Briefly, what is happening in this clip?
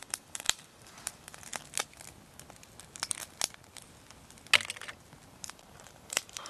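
Wood fire crackling and popping under a wire grill of oysters in their shells, with irregular sharp clicks and scrapes of the hot shells being handled and pried open.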